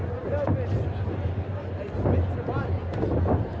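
Boxing bout in an arena: crowd voices and shouts over a steady low hum, with a few sharp thuds of gloved punches, the loudest about two seconds in.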